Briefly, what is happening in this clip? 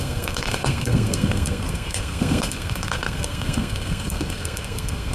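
Firewood burning in a campfire pit, crackling with irregular sharp pops.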